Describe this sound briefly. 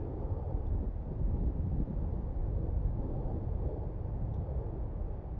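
Wind buffeting the microphone: a steady low rumble that swells and eases.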